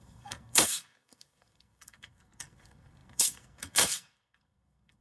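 Hitachi pneumatic framing nailer firing 16d galvanized nails through the side holes of a steel joist hanger into the framing lumber: three sharp shots, one about half a second in, then two about half a second apart past the middle.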